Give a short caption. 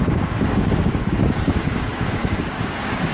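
Wind buffeting the microphone.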